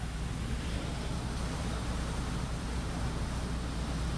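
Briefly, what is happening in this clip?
Steady, loud rumbling hiss heard from inside a train car during a typhoon downpour, with a deep, even low rumble under it.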